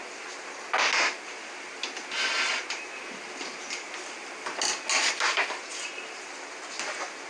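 Kitchen items being handled on a countertop: a sharp clatter about a second in, a short scrape, then a few quick knocks a little past halfway.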